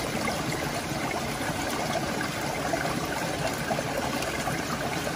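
Shallow stream flowing over gravel and stones, a quiet, steady babble.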